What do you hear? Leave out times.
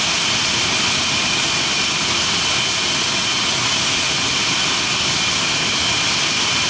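English Electric Lightning's twin Rolls-Royce Avon turbojets running steadily on a ground run: a loud, even rush with a high-pitched two-tone whine.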